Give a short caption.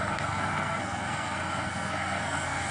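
KAMAZ-55111 dump truck's V8 diesel engine running as the truck drives off.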